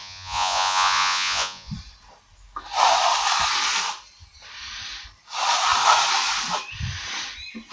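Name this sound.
brush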